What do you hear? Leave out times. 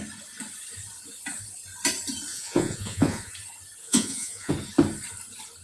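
Onion pakoda fritters deep-frying in hot oil in a stainless steel kadai, the oil sizzling steadily.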